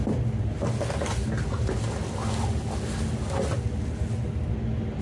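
Packaging handled as parts are lifted out of a box: plastic wrap crinkling and cardboard tapping in a few short, soft bursts over a faint steady low hum.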